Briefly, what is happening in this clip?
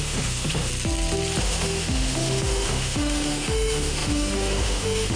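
Indian mackerel sizzling in oil on a hot tawa, a steady frying hiss.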